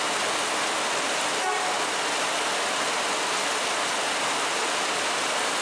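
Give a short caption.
Heavy tropical rain pouring down in a steady, loud hiss.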